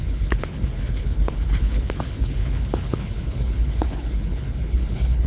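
Cricket trilling steadily, one unbroken high, finely pulsing note, with a few scattered soft clicks in the middle.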